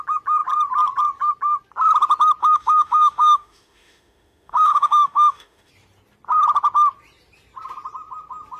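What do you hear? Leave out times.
Zebra dove (perkutut) singing.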